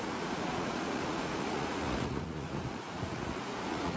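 Fast, muddy floodwater of a wadi in spate rushing and churning in a steady loud roar, with wind buffeting the microphone.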